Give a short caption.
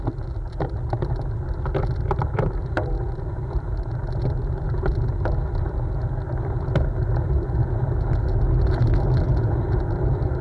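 Wind rushing over the microphone and tyres rolling on a gravel path as a Focus Mares cyclocross bike is ridden, with scattered clicks and rattles from the bike on the rough surface.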